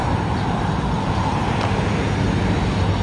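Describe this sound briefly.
Road traffic on a multi-lane street.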